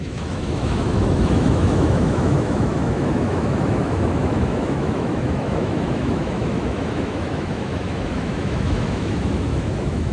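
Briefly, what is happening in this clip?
Atlantic Ocean surf breaking and washing up the beach, swelling and ebbing wave by wave.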